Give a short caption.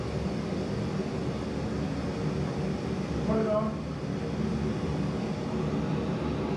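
A pocket rocket canister gas stove being lit.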